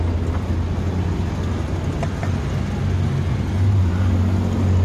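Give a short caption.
Busy road traffic close by: vehicle engines running.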